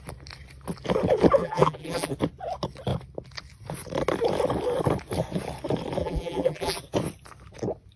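French bulldog licking whipped cream from a small plastic dish: quick wet licks and smacks of the tongue against the dish, in two busy spells with a short lull between.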